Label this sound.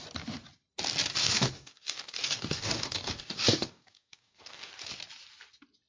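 packing paper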